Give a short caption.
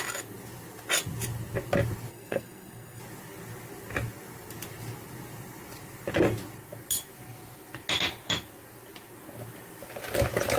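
Whisk beating cake batter in a plastic jug: a few scattered taps and clinks.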